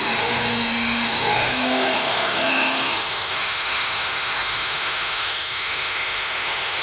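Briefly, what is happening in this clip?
Corded angle grinder with a wire cup brush scouring rust and old paint off a metal caboose roof, its motor whine dipping and recovering as the brush is pressed into the surface.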